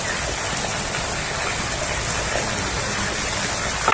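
Steady faint hiss of water running through a swimming pool's overflow gutter, with soft knife scraping as a papaya is peeled. About four seconds in comes a single sharp, loud click.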